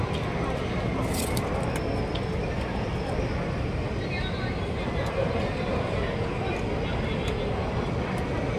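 Steady outdoor background noise with faint, indistinct voices in the distance, and a few sharp clicks about one and a half seconds in.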